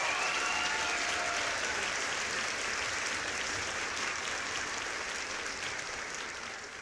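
Steady rushing and splashing of swimming-pool water as a swimmer dives in and others churn the water, with a few faint calls near the start.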